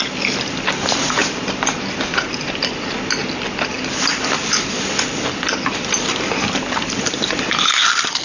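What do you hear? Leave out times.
Close-up chewing and biting of glutinous-rice-battered shrimp in sweet-and-sour sauce: wet mouth sounds with soft crunches, the batter less crisp than usual.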